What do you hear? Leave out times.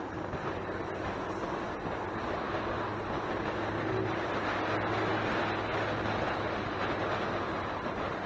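Motorboat running at speed across choppy water: a steady engine drone under a loud, even rush of wind and water.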